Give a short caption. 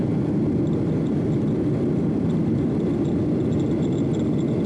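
Steady cabin noise of a Boeing 737-800 climbing out after takeoff, heard from a window seat over the wing: its CFM56-7B engines and the rushing air give a dense, low, even roar.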